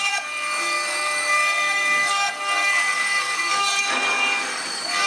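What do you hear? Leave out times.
Four-axis CNC stone router milling a white stone carving on its rotary axis.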